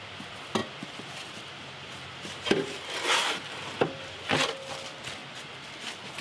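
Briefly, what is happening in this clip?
Shovel scraping and knocking through wet concrete in a wheelbarrow and into a wooden form. Scattered scrapes and thuds.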